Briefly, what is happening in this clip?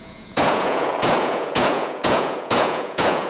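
A shot timer's start beep.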